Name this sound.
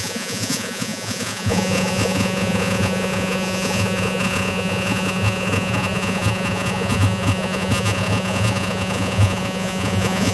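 airbrush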